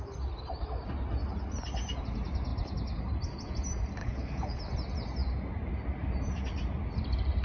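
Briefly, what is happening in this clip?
Small birds singing in quick chirps and rapid trills, over a low rumble that slowly grows louder as the diesel engineering train approaches.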